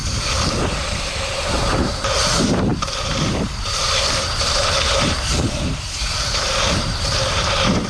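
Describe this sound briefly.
Wind buffeting an action camera's microphone as a BMX race bike is ridden at speed round a dirt track.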